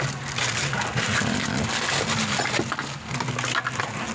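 Scattered plastic crackling and clicking as hands handle a plastic-bagged wiring harness and work a plastic trim tool at a car's dashboard panel.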